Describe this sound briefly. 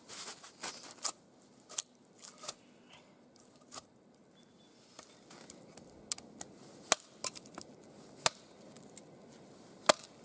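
Hatchet chopping and splitting wood into kindling: irregular sharp chops and cracking knocks as the pieces split.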